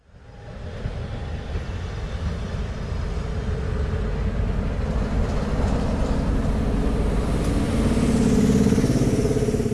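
Diesel locomotive engine running with a deep, steady rumble that fades in at the start and swells louder, with a held drone, around nine seconds in.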